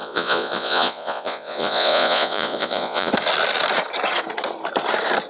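Cardboard product box being opened by hand: paperboard flaps and sleeve scraping and rustling, with many small irregular clicks and taps.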